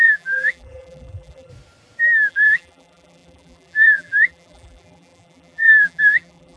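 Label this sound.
whistling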